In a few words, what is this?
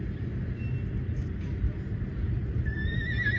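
horse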